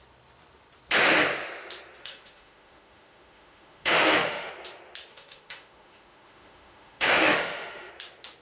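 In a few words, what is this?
pistol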